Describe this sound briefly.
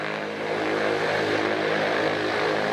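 Propeller engine of a Storch ultralight aircraft running, heard through several abrupt cuts. After the first cut the engine note climbs steadily as it goes to takeoff power.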